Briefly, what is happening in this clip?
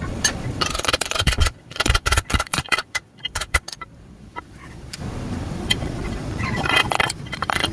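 Scattered clinks and knocks of metal Lambretta engine parts being handled and fitted, the cast aluminium bearing housing and the crankshaft, in several short clusters.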